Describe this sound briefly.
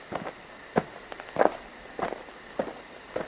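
Footsteps of a person walking over grassy ground, irregular soft steps throughout, against insects chirping steadily in a fast pulsing rhythm.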